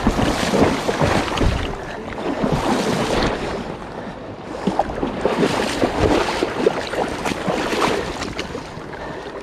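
Splashing in shallow river water, coming in uneven surges with sharp crackles over a steady rushing hiss.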